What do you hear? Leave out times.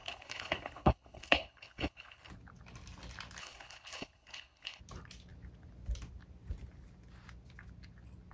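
Cat chewing and eating a snack of chopped carrot and shiitake with bonito flakes from a ceramic plate: faint, irregular crunching, licking and clicks against the plate.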